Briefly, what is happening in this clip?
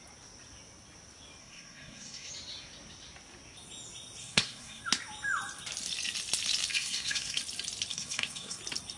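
A steady high insect drone with occasional bird chirps, broken by a few sharp knocks and clinks.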